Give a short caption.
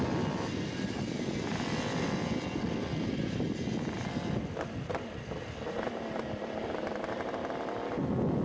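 Kawasaki two-stroke triple motorcycles riding by, several engines running and revving up and down.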